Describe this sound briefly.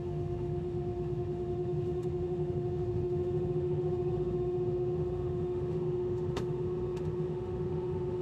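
Airliner's wing-mounted turbofan engines running at taxi power, heard inside the cabin: a steady hum with a held tone over a low rumble.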